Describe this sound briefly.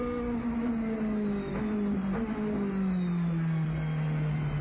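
Race car engine heard from inside the cockpit, revving up and down as the driver works through the gears with a sequential shifter. The pitch climbs, breaks at each shift, and falls away under braking.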